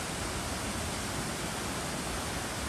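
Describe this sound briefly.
Floodwater in a swollen creek rushing over a rocky waterfall and rapids: a steady, loud rush of water.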